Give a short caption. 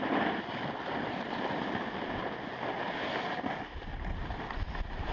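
Snowboard sliding and scraping down crusty, packed snow.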